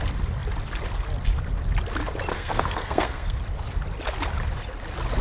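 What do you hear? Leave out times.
River water lapping and splashing in short irregular bursts over a steady low rumble of wind on the microphone.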